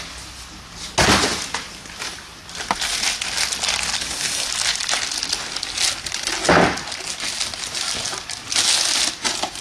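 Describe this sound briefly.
Clear plastic bag crinkling as a car amplifier is worked out of its wrapping, with cardboard packaging handled. Several sharp thumps are spread through it.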